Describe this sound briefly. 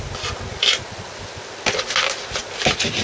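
Ball peen hammer tapping gasket paper against the edge of a two-stroke engine cylinder, cutting out a paper gasket.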